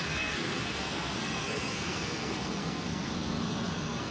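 Steady turbine whine and rumble from a Boeing 737-400 standing on the apron, with a thin high whine that fades over the first couple of seconds.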